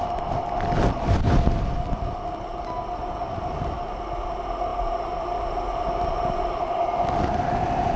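Oxygen flowing from a portable aluminium cylinder's regulator through the tube into a nebulizing mask: a steady hiss with one steady tone on top. A few soft knocks and rustles in the first two seconds as the plastic mask is fitted and its strap adjusted.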